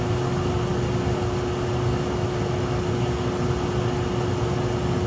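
Steady machine hum: one constant tone over a low, even rumble, with no change.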